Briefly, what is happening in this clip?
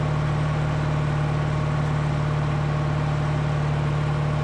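Caterpillar 3208 turbocharged V8 diesel of a White 4-225 tractor running steadily under load through its vertical exhaust stack while pulling a disc.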